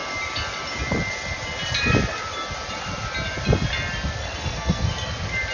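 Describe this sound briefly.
Large tubular wind chimes ringing continuously, their tubes struck over and over by strong, gusty wind, with many overlapping tones.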